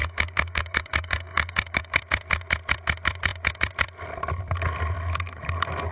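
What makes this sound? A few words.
paintball marker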